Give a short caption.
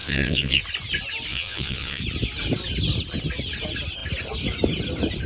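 A brood of young chickens in a brooder, many chicks peeping at once in a dense, continuous chorus of short high falling chirps, over a low rumble of handling or wind noise on the microphone.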